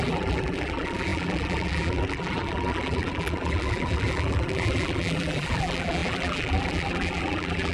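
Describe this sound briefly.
Honda GX270 single-cylinder four-stroke engine of a Sodi SR4 kart running hard, heard from onboard, its pitch dropping as it slows for corners and climbing again as it accelerates, several times over.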